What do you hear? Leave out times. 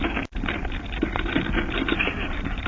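Kittens eating dry kibble in a cat feeder.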